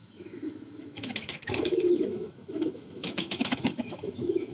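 Domestic pigeons cooing, with two short bursts of rapid clicks about one and three seconds in.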